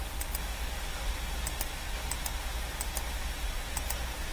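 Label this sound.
computer mouse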